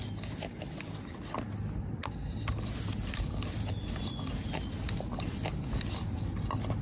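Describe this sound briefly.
A long wooden rolling pin rolling out dough on a wooden board, a steady low rumble.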